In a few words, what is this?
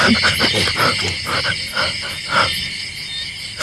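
growl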